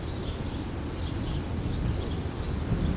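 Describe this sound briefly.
Mountain-forest ambience: a steady high-pitched chirring, broken by many short, quick calls, over a low rumbling noise.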